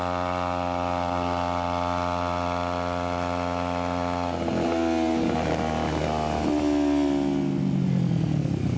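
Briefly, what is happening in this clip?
Kawasaki Ninja 250R parallel-twin engine through a Two Brothers aftermarket exhaust, running at a steady cruise with an even engine note.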